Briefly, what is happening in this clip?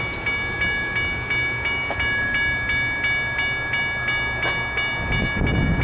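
Railroad grade-crossing warning bell ringing in a steady, even rhythm while the crossing is activated for an approaching train.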